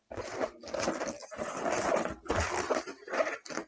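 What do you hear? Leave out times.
Inflated chrome latex balloon being handled and knotted: the latex rubbing and scraping under the fingers in a run of short, irregular bursts.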